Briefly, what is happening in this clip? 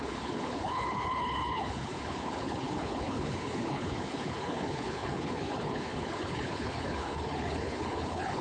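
Rushing white water of river rapids, a dense steady roar.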